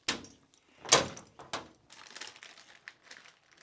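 Two sharp clunks from a horse float's side door and latch being worked, the second, about a second in, the louder. Then a run of softer clicks and rustling.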